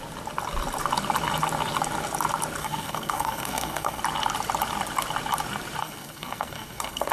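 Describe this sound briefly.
Keurig Special Edition single-cup coffee brewer dispensing coffee: a thin stream pouring and splattering into a mug over a low steady hum.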